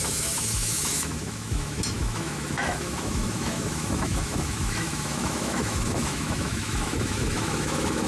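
Handheld plasma cutter hissing as it cuts through square steel tube, stopping a little under one and a half seconds in. Clanks of the steel tube being set down and turned on the metal table follow, over a steady low hum, and the cutter starts hissing again near the end.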